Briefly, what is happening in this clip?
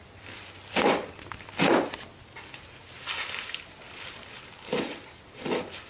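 Kitchen knife chopping leafy greens on a plastic cutting board.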